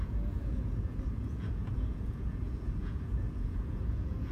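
Airbus A320 cabin noise during the landing approach: a steady low rumble of the airliner heard from inside the passenger cabin.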